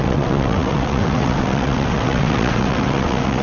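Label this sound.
engine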